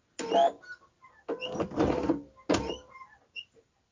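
Electric sewing machine stitching in several short spurts, its motor humming steadily during each run and stopping in between.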